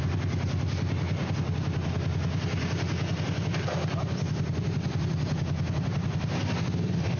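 Honda Wave 125 motorcycle's single-cylinder four-stroke engine running steadily without revving, heard through an aftermarket dual-tip muffler as a loud, deep, evenly pulsing exhaust note.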